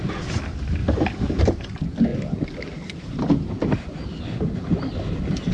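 Small fishing boat adrift: water sloshing against the hull, with irregular knocks and clatter on board.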